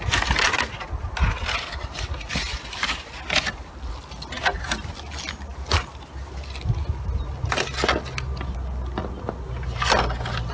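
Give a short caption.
Close handling noise: a string of sharp knocks and clicks right at the microphone.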